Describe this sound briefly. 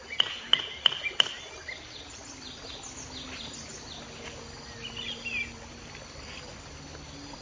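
Hammer tapping on bamboo poles.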